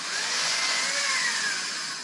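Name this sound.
electric motor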